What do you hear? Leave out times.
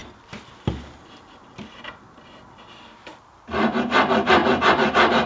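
A wooden hoe handle being hand-worked.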